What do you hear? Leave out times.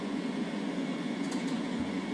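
Steady rumble of an A320 flight simulator's engine and airflow sound on approach, heard inside the simulator cockpit, with a few faint ticks.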